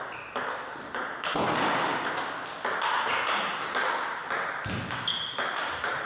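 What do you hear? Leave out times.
Table tennis ball clicking sharply off paddles and the table in fast rallies, each hit with a short ring.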